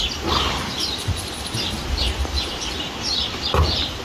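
Small birds chirping over and over, with two sharp knocks near the end, the second the louder.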